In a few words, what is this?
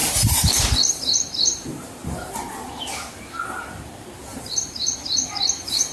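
bird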